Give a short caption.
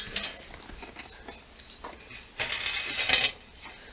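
Galvanised wire-mesh transfer cage being handled and set in place, its wire and metal parts clicking and clinking.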